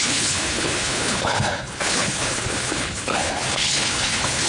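Rustling of a nylon-shelled down sleeping bag being handled and hung up to dry, a steady swishing hiss that pauses briefly about two seconds in, with a few small clicks.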